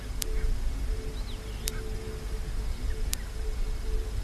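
Outdoor natural ambience: a low rumble under a wavering hum that comes and goes, a sharp tick about every second and a half, and a few faint bird chirps.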